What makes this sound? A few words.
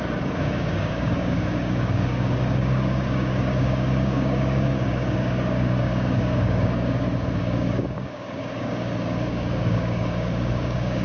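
tractor engine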